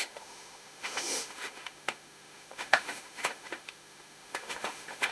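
Scattered light clicks and taps of hands handling a plastic smoke detector, with a faint rustle now and then.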